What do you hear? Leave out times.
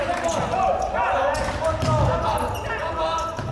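Futsal ball being kicked and bouncing on a wooden sports-hall floor, sharp knocks echoing in the hall, under continual shouting and calling voices.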